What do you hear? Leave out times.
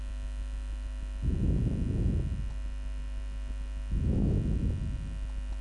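Steady low electrical hum picked up by a voice-recording microphone.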